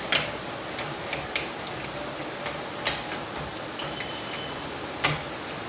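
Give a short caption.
Hands mixing mashed raw banana with gram flour and spices in a steel bowl: irregular light clicks and taps of fingers against the metal over a steady background hiss.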